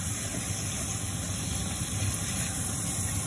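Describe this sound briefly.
A pan of curry with turnips and greens sizzling on the stove as it is stirred with a wooden spoon. Under it runs a steady low hum. The sound swells gradually from faint to moderate.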